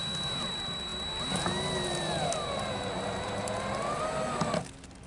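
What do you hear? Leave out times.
DeWalt 20V cordless drill driving a wood screw through bamboo half-round trim into the ceiling. Its motor whine rises and falls in pitch as the speed changes.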